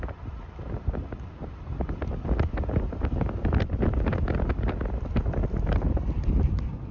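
Heavy wind buffeting the microphone of a moving vehicle: a loud low rumble with irregular crackles.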